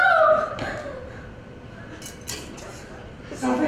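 Stage performers' voices: a short exclamation at the start and speech again near the end, with a few faint knocks in the quieter stretch between.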